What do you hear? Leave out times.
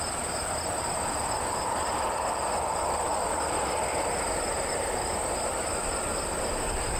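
Insects chirping in a steady, high, finely pulsing trill, over a soft rushing noise that swells and fades.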